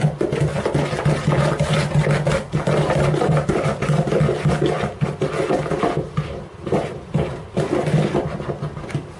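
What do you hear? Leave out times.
Wooden spoon stirring flour into a stiff creamed fat-and-sugar mixture in a plastic mixing bowl: irregular scraping and clicking with dull knocks of the spoon against the bowl.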